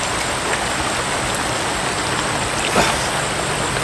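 Shallow river running over rocks: a steady rush of water, with one short faint sound about three seconds in.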